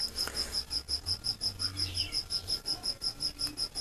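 Insect chirping steadily, a high-pitched pulse repeating about five times a second, with a faint low hum underneath.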